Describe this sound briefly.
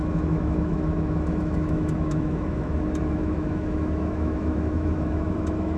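Bobcat E50 mini excavator's diesel engine running steadily, heard from inside the cab, with a hydraulic whine whose pitch shifts as the boom and bucket are worked.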